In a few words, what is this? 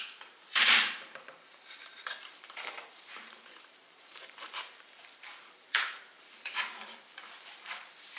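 electric screwdriver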